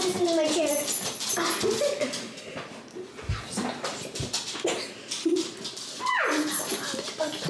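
A pet dog whining indoors in a few short, high calls, one of which slides sharply down in pitch near the end.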